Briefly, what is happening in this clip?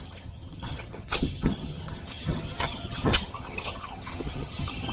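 Close-miked chewing and lip-smacking of a person eating curry and rice by hand, with wet mouth clicks coming at irregular intervals.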